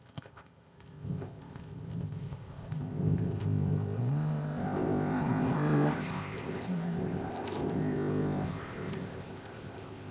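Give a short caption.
BMW M50NV straight-six, fitted with a lightweight flywheel, heard from inside the cabin as it revs up through the gears.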